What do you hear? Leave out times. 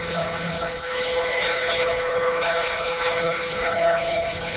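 Vevor 3018 desktop CNC router milling a wood board.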